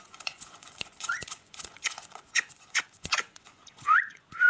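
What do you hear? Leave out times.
Ringneck parrot whistling.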